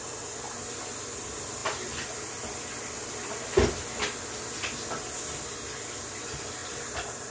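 Hot water running steadily from a sink tap, with scattered light knocks and clinks as the emptied beer-kit extract bag is rinsed out; one louder knock comes about three and a half seconds in.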